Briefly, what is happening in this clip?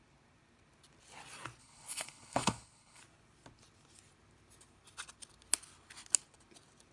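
A cardboard kit box being handled and opened: two dull knocks.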